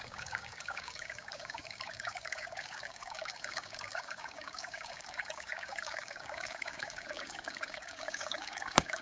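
Shallow spring water trickling over stones, a faint steady babble. A single sharp click near the end.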